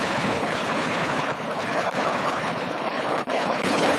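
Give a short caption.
Ocean surf washing and breaking, with wind buffeting the microphone. The sound changes abruptly a few times where the recording cuts.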